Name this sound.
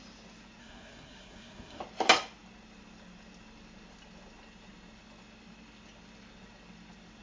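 dishes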